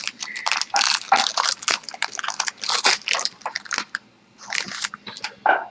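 A 2015 Bowman baseball card pack wrapper crinkling in the hands as it is opened: a dense, irregular run of crackles that eases briefly about four and a half seconds in.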